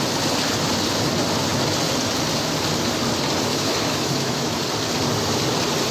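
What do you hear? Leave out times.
Heavy rain falling steadily: a dense, even hiss of the downpour with water splashing onto hard wet ground.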